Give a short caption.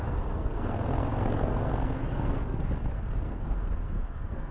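Harley-Davidson Milwaukee-Eight V-twin motorcycles accelerating from a stop, the engine note rising through each gear and dropping back at every upshift, over a steady low rush of wind and road noise.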